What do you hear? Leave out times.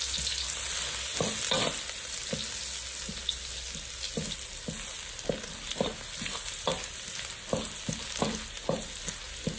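Minced garlic sizzling in hot oil in a metal wok.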